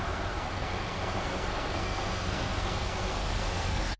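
Trailer sound-design drone: a loud, dense low rumble with hiss spread across the whole range, held at an even level.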